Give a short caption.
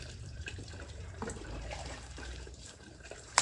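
Tap water running in a thin steady stream into a plastic basin. Two sharp clicks close together late on.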